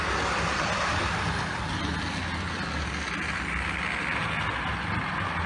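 HO scale AHM Rivarossi Bowker steam locomotive's cab-mounted motor running, with its wheels and the passenger cars' wheels rolling on brass track. The noise swells about three and a half seconds in as the train passes close by, over a steady low hum.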